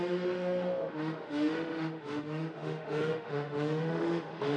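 Tough truck's engine revving hard in repeated throttle bursts, its pitch climbing and dropping several times.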